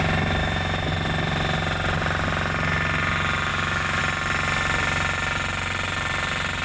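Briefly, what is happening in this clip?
Motorboat engine running steadily under way, a constant low hum with no change in speed.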